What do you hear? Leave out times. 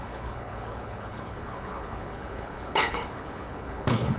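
Eggs knocked against the rims of bowls to crack them, with clinks of a small glass bowl.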